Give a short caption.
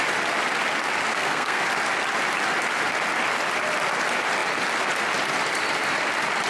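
A large audience and the players applauding steadily in a concert hall, with a few voices faintly heard through the clapping.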